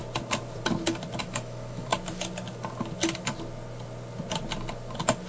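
Typing on a computer keyboard: irregular key clicks as a file name is typed, over a faint steady low hum.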